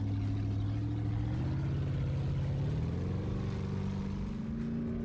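Powerboat engine accelerating, its pitch climbing steadily as it gathers speed.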